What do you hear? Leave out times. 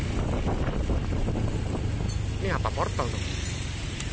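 Steady low rumble of a vehicle driving slowly along a street.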